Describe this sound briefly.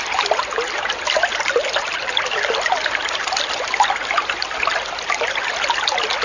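Small stream of water pouring from an outlet into a koi pond: steady trickling and splashing with a fine, lively crackle.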